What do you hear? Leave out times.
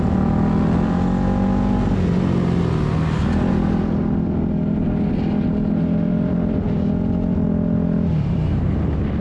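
Small motorcycle engines running during a group ride, the nearest bike's engine note loud and steady. Its pitch changes and drops a few times as the throttle is eased and opened again.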